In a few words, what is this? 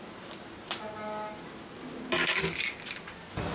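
keys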